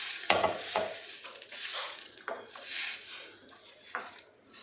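A slotted steel spatula stirring a wet ground-coconut paste in a stainless-steel kadai, scraping the pan in repeated irregular strokes, while the mixture sizzles in the hot pan.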